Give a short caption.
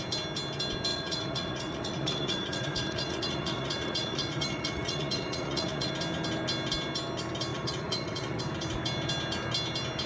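Southern Pacific diesel freight locomotives approaching with a steady engine drone.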